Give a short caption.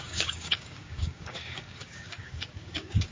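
Grey francolin pecking and scratching at dry, stony soil: a run of irregular sharp taps and clicks, with a few soft low thumps, and no calling.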